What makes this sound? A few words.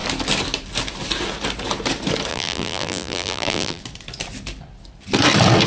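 paper bag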